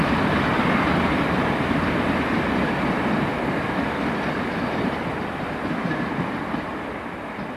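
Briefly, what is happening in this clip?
Steam-hauled passenger train, Southern locomotive 34105 'Swanage' with its coaches, running away along the track with steady heavy rumbling.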